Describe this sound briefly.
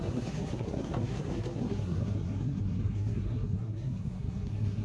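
Steady low rumble of a car driving, heard from inside the cabin, with tyre noise from a wet, snowy road.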